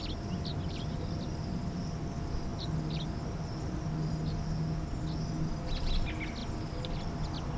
neoscenes: birds on the porch
CO, USA